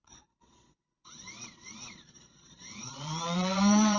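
DJI Phantom 4 quadcopter's motors and propellers starting about a second in, after a few faint clicks, and spinning up for a hand launch. It is a buzzing whine that rises in pitch and grows louder, then holds steady near the end as the drone lifts off.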